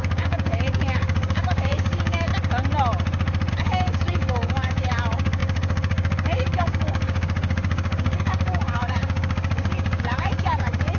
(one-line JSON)
{"title": "Changhua, Taiwan - the truck traveling at sea", "date": "2014-03-09 10:14:00", "description": "Small truck traveling at sea, The sound of the wind, Oysters mining truck, Very strong winds weather\nZoom H6 MS", "latitude": "23.93", "longitude": "120.30", "timezone": "Asia/Taipei"}